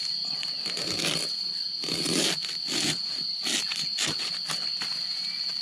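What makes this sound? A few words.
insects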